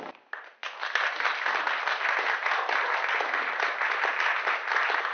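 Audience applauding: many hands clapping together, starting about half a second in and carrying on steadily.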